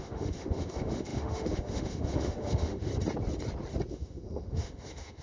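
A hand saw cutting through wood with quick, regular back-and-forth strokes, easing off near the end.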